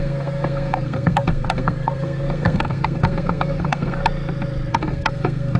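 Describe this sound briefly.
Motorcycle engine running steadily as the bike climbs a steep, rutted dirt track, with frequent sharp knocks and rattles as it jolts over stones and ruts.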